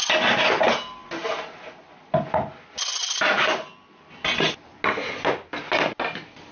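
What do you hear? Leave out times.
Hand saw cutting through a wooden board in rasping back-and-forth strokes.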